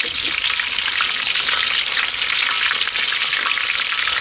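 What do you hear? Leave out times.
Battered pineapple slices deep-frying in hot oil in a wok: a dense, steady crackle and sizzle.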